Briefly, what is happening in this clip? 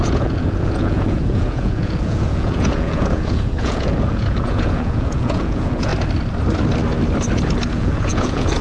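Wind buffeting the microphone over the steady rumble and rattle of a mountain bike riding a dirt trail, with scattered clicks and knocks from the bike.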